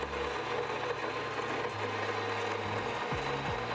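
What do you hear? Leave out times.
Quick Mill 060 EVO electric coffee grinder with 43 mm hardened-steel flat burrs running steadily, grinding a single timed dose of beans fine for espresso.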